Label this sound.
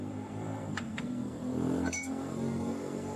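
vehicle engine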